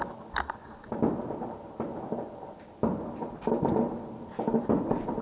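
New Year's fireworks and firecrackers going off irregularly, a dozen or so sharp bangs of differing loudness, each trailing off in a short echo.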